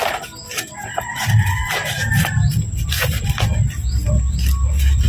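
A faint drawn-out animal call, held for about a second around one and a half seconds in, over scattered sharp clicks and a low rumble.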